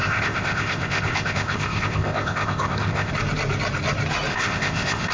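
Garlic cloves being grated by hand on a flat stainless-steel grater: a fast, even rasping scrape that keeps going, with a few sharper strokes near the end.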